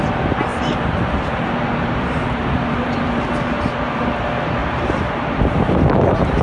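Steady outdoor noise with wind on the microphone and faint voices in the background, the voices growing louder in the last second or so.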